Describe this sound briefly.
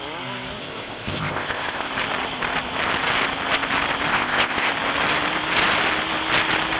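A four-wheel drive's engine, heard from inside the vehicle while crawling over a rocky bush track.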